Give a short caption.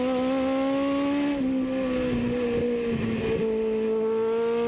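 Legends race car's Yamaha four-cylinder motorcycle engine at racing speed, heard from inside the cabin. The revs climb and fall with the track.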